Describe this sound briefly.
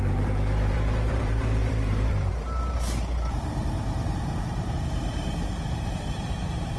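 Heavy diesel engines of bulldozers and dump trucks running.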